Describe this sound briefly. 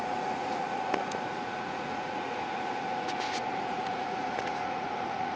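CNC laser cutter running while it cuts ornamental shapes from a sheet: a steady mechanical whir with a constant high whine, and a few faint ticks.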